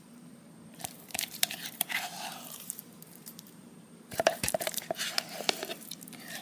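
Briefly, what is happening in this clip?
A paper liner being peeled and torn off a tub of Greek yogurt, in several short bursts with a few clicks.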